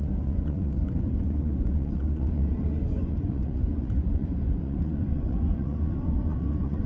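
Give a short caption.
Steady low rumble of jet engines and rushing air heard inside an airliner cabin during the final approach to landing, with a faint steady hum on top.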